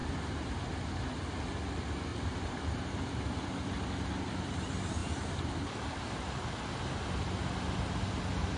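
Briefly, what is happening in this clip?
Off-road SUV engine running steadily.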